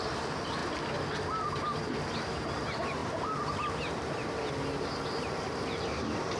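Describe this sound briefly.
Insects buzzing.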